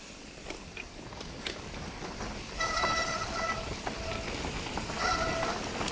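Mountain bikes descending loose, dusty trail: tyres crunching and skidding over dirt and rock, frames and parts rattling, with wind on the helmet cameras. Twice a disc brake squeals briefly, the first time about three seconds in for around a second, the second time shorter.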